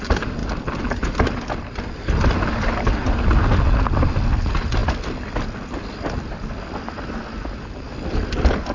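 Mountain bike descending a rough downhill trail: tyres rolling over dirt with constant rattling, clicks and knocks from the bike over bumps.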